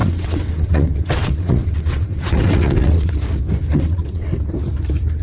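Scattered knocks and rustles of hands pulling jammed crop material out of a Malkit combine harvester's threshing drum, the loudest knock about two and a half seconds in, over a low steady rumble.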